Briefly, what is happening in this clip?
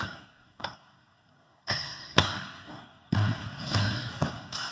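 A series of sharp, irregular thuds and knocks echoing around a gymnasium: a katana cutting rolled tatami-mat targets, and the severed pieces dropping onto the wooden floor.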